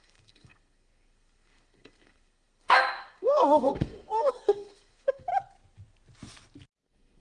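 Puppy barking in a run of short, high, yappy barks that begin about two and a half seconds in; a steady hiss follows near the end.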